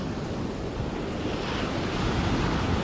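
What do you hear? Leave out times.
Sea water splashing and sloshing beside a boat's hull, with some wind on the microphone.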